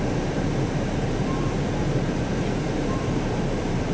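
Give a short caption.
Steady low hum inside an Isuzu Erga city bus standing still in traffic.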